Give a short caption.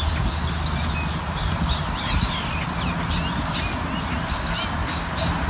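Birds calling, many short chirps and quick gliding calls in quick succession, over a low steady rumble.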